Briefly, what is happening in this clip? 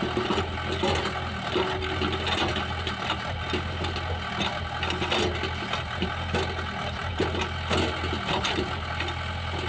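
Hyundai crawler excavator's diesel engine running steadily while it works a heap of soil, with irregular sharp clanks and knocks.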